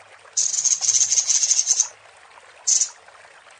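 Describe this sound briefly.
Female robin (red-billed leiothrix, the 'Pekin robin') lure call.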